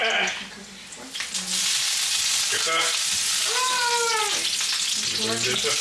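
Meat cutlets going into hot oil in a small frying pan. A loud, steady sizzle sets in about one and a half seconds in and keeps going.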